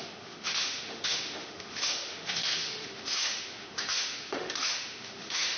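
Clear Scotch tape being pulled off the roll in short tugs as it is wound on, each tug a brief rasping rip, about nine in all.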